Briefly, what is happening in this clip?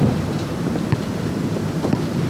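A basketball bounced on an outdoor hard court.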